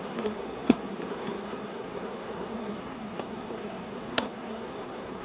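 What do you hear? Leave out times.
Honeybees buzzing steadily, the continuous hum of a colony.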